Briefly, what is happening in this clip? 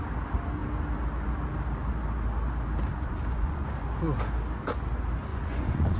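Steady low outdoor rumble.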